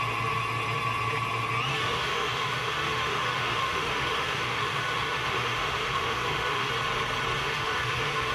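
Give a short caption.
Electric kitchen mixer running steadily while beating cookie dough.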